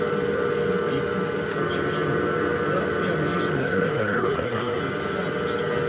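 Electric potter's wheel running steadily, a constant motor hum with a whine, as wet clay is thrown on it.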